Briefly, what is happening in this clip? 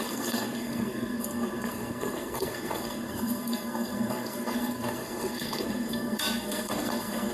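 Metal spoon stirring batter in a glass bowl, clinking and scraping against the glass in scattered, irregular clicks.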